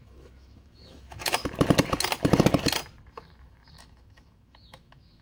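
An Echo CS-60S chainsaw's recoil starter rope pulled, spinning the engine over in a rapid burst of strokes for about a second and a half without it firing. The spark plug is out and laid on the cylinder for a spark check, so the engine turns freely with no compression. A few faint clicks from handling follow.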